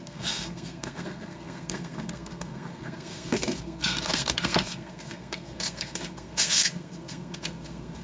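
A sticky note being written on with a pen and torn off its pad: scratchy rustling, a few sharp clicks around the middle, and a short rip near the end.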